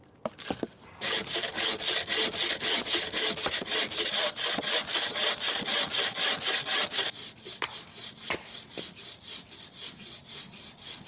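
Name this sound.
saw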